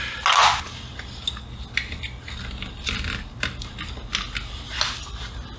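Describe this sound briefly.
The back cover of a 1969 Sony 2R-29 pocket transistor radio clicks off and AA batteries are pressed into place, with a few sharp clicks and knocks.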